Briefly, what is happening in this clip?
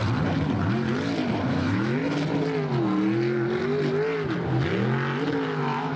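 Race jet boat's engine running hard through whitewater rapids, its pitch revving up and down over and over as the boat bounces through the waves.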